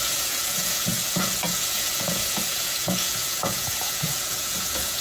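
Sliced red onions sizzling as they are lightly sautéed in a nonstick saucepan. A wooden spatula stirs them, with irregular knocks and scrapes against the pan about twice a second.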